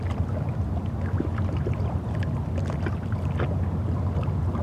Bd Champlain, Québec, QC, Canada - Port of Quebec City
Recorded with a technica BP4025 audio microphone and an H4n recorder [mono]. Foggy day. Boats can be heard nearby.
28 October 2019, 12:55